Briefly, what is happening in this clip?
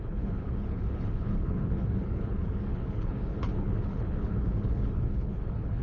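Steady driving noise of a Daihatsu Mira e:S kei car cruising at constant speed: tyre and engine noise with a low, even drone.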